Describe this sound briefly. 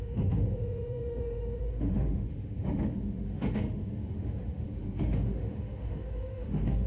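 Nagano Electric Railway's former Odakyu HiSE Romancecar train running on the line, heard from inside the car: wheels click over rail joints, often in pairs, over a steady running rumble and a faint hum.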